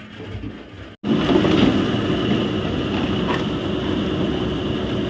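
Loud, steady mechanical rattling and rumbling that starts abruptly after a brief silence about a second in, with a quieter mechanical background before it.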